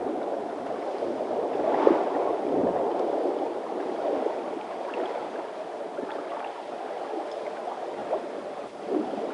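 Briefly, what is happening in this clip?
Small creek gurgling steadily, swelling briefly a couple of times.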